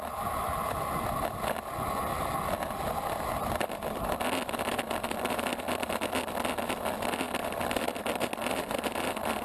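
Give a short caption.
Steady rush of wind over the microphone of a camera on a racing bicycle at speed, mixed with the hum of road-bike tyres rolling over asphalt and brick-paved street.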